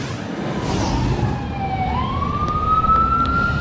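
An emergency-vehicle siren wailing, one slow tone that sinks in pitch and then climbs again over the second half, over a steady hiss of rain and road noise.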